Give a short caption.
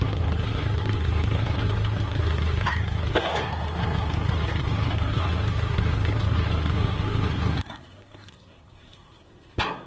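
Forklift engine running steadily while logs are moved, its pitch shifting a few times.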